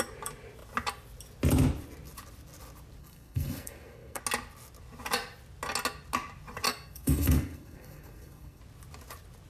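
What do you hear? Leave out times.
Hands and a small hand tool working on a plastic antenna enclosure while loosening its SMA connector: scattered clicks, scrapes and small knocks.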